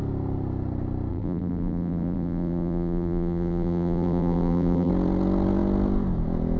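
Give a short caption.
Ducati Hypermotard 939's L-twin engine heard from on board, pulling up through the revs and backing off again several times.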